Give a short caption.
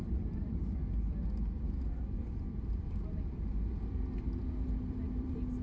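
Cabin noise of a Ryanair Boeing 737 rolling along the runway after touchdown: a steady low rumble of engines and wheels.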